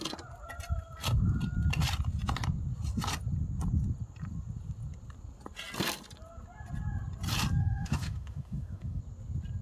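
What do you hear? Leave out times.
Chickens clucking and a rooster crowing, over irregular sharp knocks.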